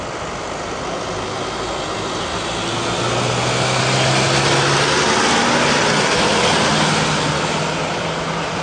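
Mercedes-Benz ambulance van driving past without its siren. Its engine and tyre noise swells to a peak a little past halfway through, then fades as it moves away.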